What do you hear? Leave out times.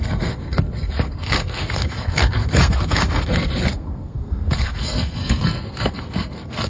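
A metal pry bar scraping and rasping under asphalt roof shingles as they are pried loose and lifted for a repair, with irregular clicks and knocks from the bar and the stiff shingles.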